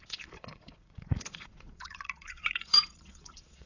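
Close-miked wet, sticky eating sounds of raw beef sashimi being handled and chewed. There is a soft thump a little over a second in, and a sharp clink with a brief ring about three seconds in.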